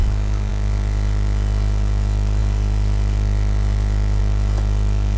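Steady electrical mains hum, a low buzz with its overtones, picked up by the recording chain, with a few faint clicks.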